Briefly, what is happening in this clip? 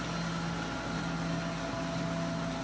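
IBM Ricoh 4100 continuous-forms laser printer running: a steady mechanical hum and whir.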